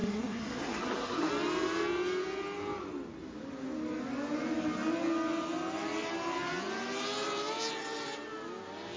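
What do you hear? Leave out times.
A pack of racing go-karts' small engines running together.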